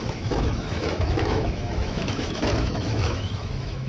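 Electric RC cars racing on an indoor carpet track, with a steady hum under several sharp clattering knocks of the cars landing jumps or striking the track's pipe borders.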